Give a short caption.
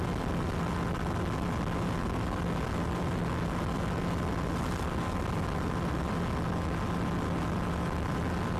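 BMW G310RR motorcycle's single-cylinder engine running at a steady cruising speed, with a constant hum and wind rushing over the microphone.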